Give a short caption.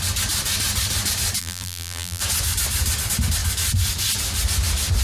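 Cloth rubbing briskly along a stained wooden bow limb, rubbing the finish into the wood: a steady dry swishing with many quick strokes.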